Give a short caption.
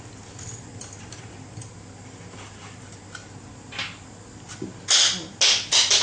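Handling sounds of a plastic weather-sensor housing being turned and seated on an aluminium mounting flange: faint clicks and knocks.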